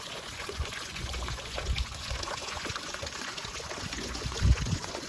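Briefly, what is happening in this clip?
Seawater poured from a container, splashing and trickling.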